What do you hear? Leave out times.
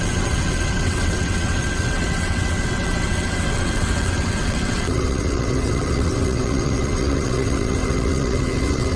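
Helicopter turbine and rotor running loud and steady.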